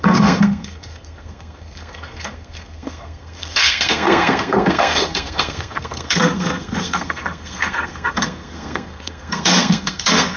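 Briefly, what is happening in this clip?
Dungeness crabs being cleaned by hand: the shells crack and tear apart as the back shell and leg clusters are pulled off and the gills peeled away, and pieces drop into a plastic bucket. The result is an irregular string of sharp cracks and wet snaps over a steady low hum.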